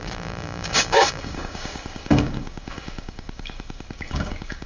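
Hand-handling noises over an engine bay: a sharp click about a second in, then a couple of dull knocks as a plastic oil drain pan is brought against the engine to catch the old oil filter cartridge.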